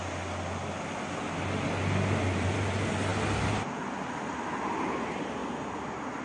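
Road traffic noise from cars passing close by on the road beside the pavement. A steady low rumble under the noise swells in the middle and stops abruptly about three and a half seconds in, leaving lighter traffic noise.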